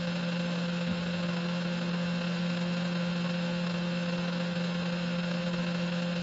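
Desktop CNC spindle running steadily as a fine V-bit engraves copper-clad PCB at a slow feed: a faint, even low hum with a thin high whine above it.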